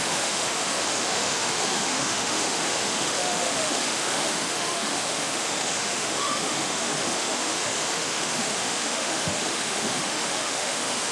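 The Mitō Ōtaki waterfall rushing, a steady, even roar of falling water.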